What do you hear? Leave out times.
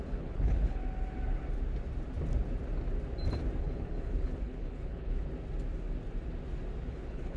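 Steady low drone of a one-ton truck cruising at highway speed, heard inside the cab: engine hum under road and tyre rumble.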